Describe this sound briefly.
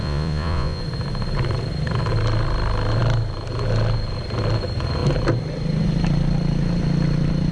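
A motor vehicle engine running close by.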